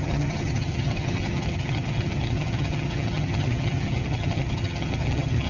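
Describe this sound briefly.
Big engines of mud-bog vehicles running steadily, loud and low, while a truck stuck deep in mud is towed out.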